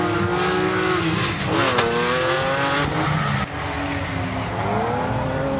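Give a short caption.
Drift cars revving hard as they slide through the corners, engine pitch climbing and dropping with each pull and lift, and tyres squealing and hissing as they smoke.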